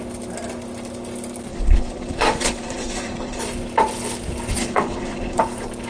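A wooden spoon stirring tomato paste into hot olive oil and garlic in a stainless steel sauté pan, knocking sharply against the pan about once a second, over a faint sizzle. A low thump comes about one and a half seconds in, just before the stirring starts.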